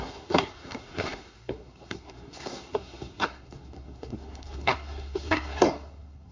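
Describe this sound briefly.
Cardboard box of a stainless steel frypan being opened and handled: irregular taps, knocks and rustles as the flaps are folded back and the pan shifts inside.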